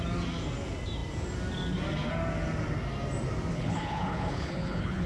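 Sheep bleating, with small high chirps over a steady low background.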